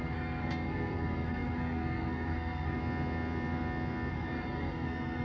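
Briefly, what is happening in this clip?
Airliner cabin noise in flight.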